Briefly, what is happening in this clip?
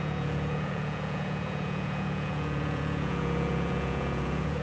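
John Deere 490E excavator's diesel engine running while the bucket digs.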